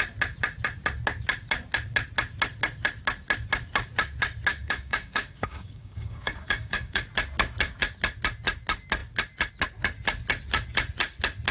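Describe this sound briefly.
Cleaver chopping and mincing food on a round wooden chopping block.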